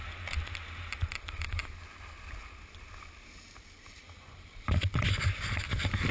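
Low wind rumble on a ski-mounted action camera over the faint scrape of skis on packed snow, fading as the skier slows. About four and a half seconds in, a run of loud knocks and rubbing as a gloved hand handles the camera.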